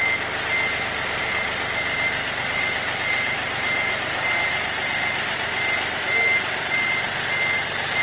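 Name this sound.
machine, crusher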